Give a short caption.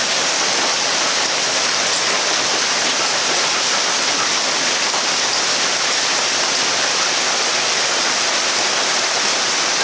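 Heavy hailstorm: hail and rain pelting down in a steady, dense, unbroken noise.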